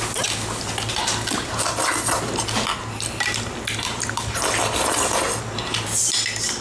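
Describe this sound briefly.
Metal spoon clinking and scraping against a glass bowl as liquid is scooped, with short sips in between.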